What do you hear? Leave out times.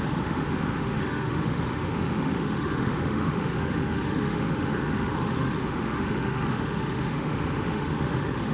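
A steady rushing background noise that does not change, with a few faint clicks.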